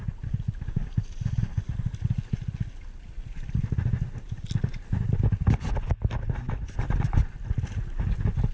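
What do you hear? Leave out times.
Heavy, uneven low rumbling of a body-worn camera microphone being jostled and rubbed.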